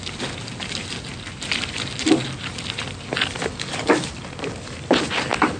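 Goats eating feed pellets from a hand: faint, scattered crunching and crinkling, with a sharper click near the end.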